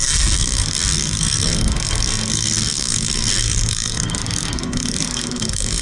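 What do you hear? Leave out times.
Spinning reel being cranked, its gears ticking in a fast, even rattle as line is wound in on a squid jig.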